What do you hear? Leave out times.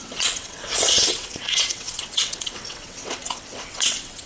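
Close-miked eating: a person chewing mouthfuls of rice and mutton curry eaten by hand, with many short smacks and clicks of the mouth.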